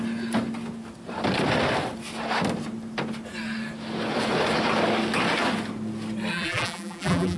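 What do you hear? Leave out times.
Cement blocks scraping and knocking against a pickup truck bed as they are slid out for unloading.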